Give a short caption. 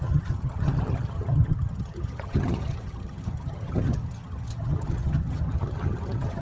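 Gusty low rumble of wind buffeting the microphone aboard a boat at sea, over a steady low hum.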